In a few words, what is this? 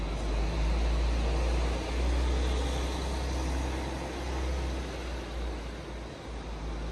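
bus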